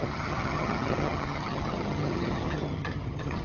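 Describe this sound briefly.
International 4900 service truck's diesel engine idling steadily, with a few brief louder rushes of air noise.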